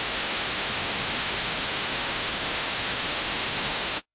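Steady hiss of static-like white noise, strongest in the treble, that cuts off suddenly about three and a half seconds in.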